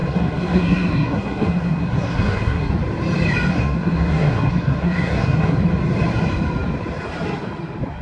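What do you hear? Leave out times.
Freight train of coal hopper wagons rolling past at close range: a steady loud rumble of wheels on rail.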